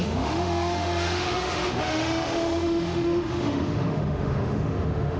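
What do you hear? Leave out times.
A car engine revving up and down while drifting.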